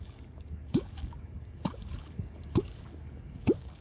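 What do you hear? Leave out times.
A small Honda four-stroke outboard motor runs with a steady low throb.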